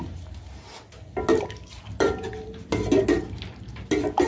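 A steel ladle clinks against a steel pot and bowl about seven times, some strikes ringing briefly, as boiled dal is stirred into the cooked masala.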